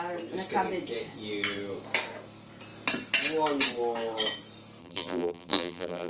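Cutlery clinking and scraping against plates and serving dishes as a meal is served out at the table: a string of sharp clinks at uneven intervals.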